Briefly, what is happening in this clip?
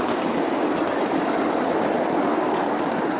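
Riding cars of a ride-on miniature railway rolling along the track: a steady rattling clatter of wheels on the rails.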